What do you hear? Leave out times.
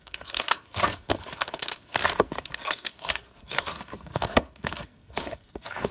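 Slime topped with a white crust being pulled apart and kneaded by hand, giving a dense, irregular run of crackles and pops.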